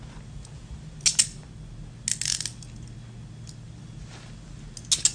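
Handcuffs ratcheting shut on a person's wrists: three short bursts of ratchet clicks, about one and a half seconds in, around two and a half seconds, and near the end.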